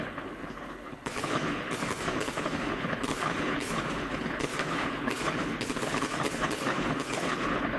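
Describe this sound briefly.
Fireworks going off without a break: a dense barrage of bangs and crackling from aerial shells and fountains bursting, easing only slightly a couple of times.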